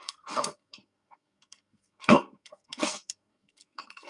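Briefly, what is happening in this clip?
Eating egg-coated rice from a ceramic bowl with chopsticks.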